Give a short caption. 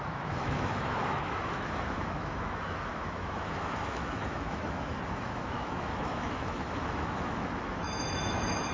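Class 37 diesel locomotive, its English Electric V12 engine and wheels running as it approaches slowly.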